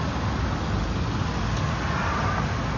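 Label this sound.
background rumble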